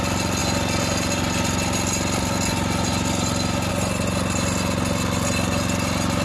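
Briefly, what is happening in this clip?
Small tracked crawler carrier's engine running steadily at an even speed as the carrier moves along a field row.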